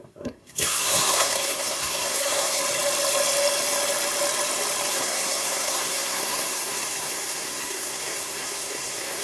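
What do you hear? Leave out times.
Sticky rice being washed by hand in a rice cooker's inner pot in a sink.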